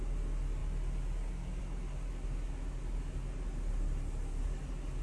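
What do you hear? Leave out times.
Sany mini excavator's four-cylinder Isuzu diesel engine running steadily, heard from inside the cab while the boom and bucket are worked.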